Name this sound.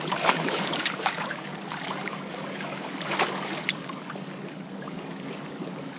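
lapping water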